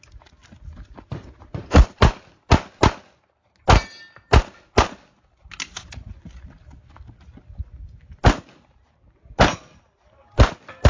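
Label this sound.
pistol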